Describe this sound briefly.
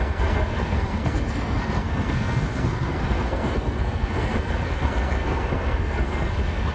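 Diesel-hauled passenger train passing at close range.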